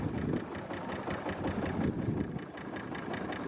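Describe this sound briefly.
Long-tail boat's engine running steadily at low speed, a rapid even chugging.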